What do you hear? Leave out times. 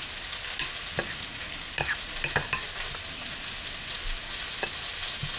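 A metal spoon scraping and clinking against bowls as thick tzatziki is spooned from one bowl into another.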